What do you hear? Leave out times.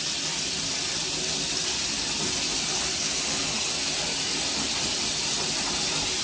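Bathtub filling from the tap: a steady rush of running water.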